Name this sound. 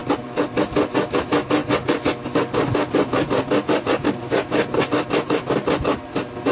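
coconut grater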